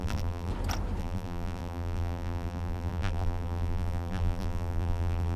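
Steady low rumble of a military vehicle driving, heard from inside the cab, with a few short clicks and knocks scattered through it.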